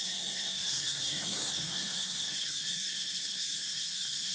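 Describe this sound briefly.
A steady high drone of insects throughout.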